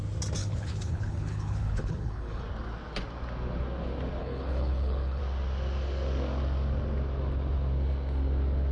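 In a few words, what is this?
engine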